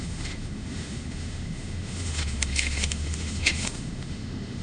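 Plastic grocery packaging crinkling a few times as it is handled, over a low steady rumble.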